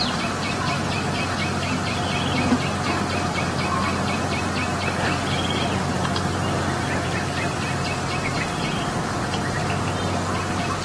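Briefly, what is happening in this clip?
Outdoor animal calls.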